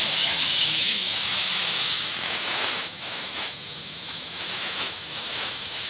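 Kansai Special multi-needle industrial sewing machine running as fabric is fed through it: a steady high hiss-like whir that gets louder about two seconds in and dips briefly a few times.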